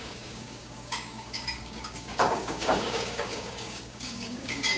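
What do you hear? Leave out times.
Tableware clinking and knocking: dishes and cutlery set down or handled a few times.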